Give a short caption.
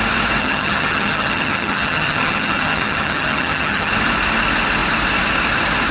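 Diesel engine of a heritage rail motor idling while the railcar stands still: a steady hum with one held low tone and no change in speed.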